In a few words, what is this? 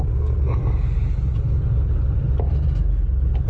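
boat engine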